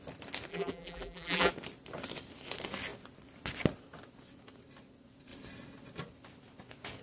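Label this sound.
plastic wrapper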